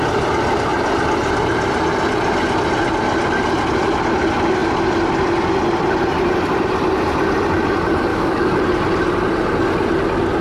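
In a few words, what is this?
freight train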